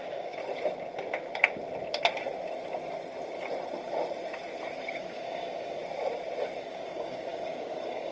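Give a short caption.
Underwater sound of an underwater hockey game picked up by a submerged camera in a swimming pool: a steady muffled water noise with scattered sharp clicks and knocks.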